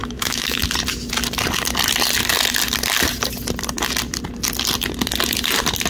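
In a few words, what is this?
card pack wrapper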